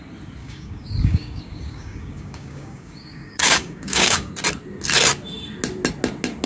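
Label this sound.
deep frying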